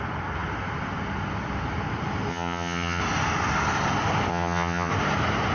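Electric locomotive approaching on the track, a steady running noise that grows louder about two and a half seconds in.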